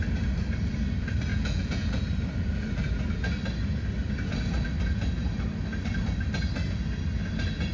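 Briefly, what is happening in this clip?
Freight train of covered hopper cars rolling past close by.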